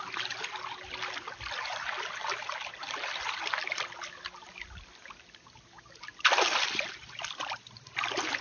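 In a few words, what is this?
water splashing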